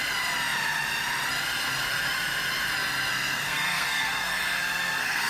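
Cordless circular saw cutting a long straight line through a plywood sheet, its motor whining steadily under load with the pitch wavering slightly as it is pushed through the wood.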